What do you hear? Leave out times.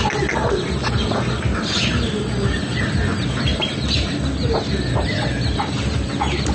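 Common myna calling.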